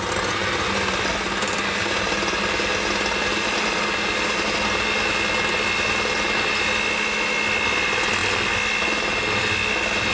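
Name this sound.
hand mixer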